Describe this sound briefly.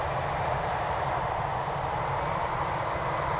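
Airbus A320-214's CFM56 turbofan engines running at low taxi thrust as the jet rolls past: a steady jet-engine whine and rush.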